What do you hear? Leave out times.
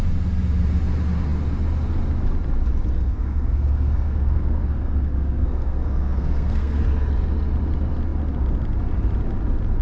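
Steady road and engine noise inside a moving car's cabin: a continuous low rumble of tyres and engine under a lighter hiss.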